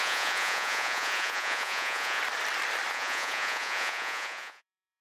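Large audience applauding, dense steady clapping that cuts off abruptly near the end.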